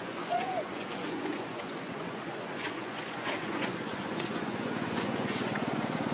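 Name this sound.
ambience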